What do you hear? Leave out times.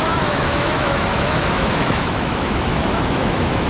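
Steady rush of a waterfall cascading over rocks in full rainy-season flow.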